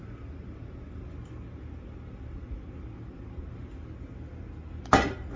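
Low steady hum, then near the end two sharp knocks, the first the louder, as the glass-fronted lacquered display case of a cork carving is handled and bumped.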